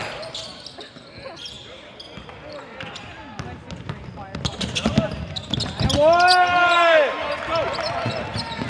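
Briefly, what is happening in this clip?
Live court sound from a high school basketball game: a basketball bouncing on the hardwood floor, with voices and several short pitched squeals that rise and fall in pitch.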